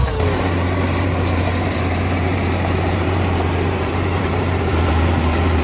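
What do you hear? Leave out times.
Heavy construction machine's diesel engine working.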